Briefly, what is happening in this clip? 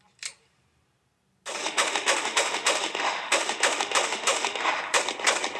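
A 9mm Beretta pistol.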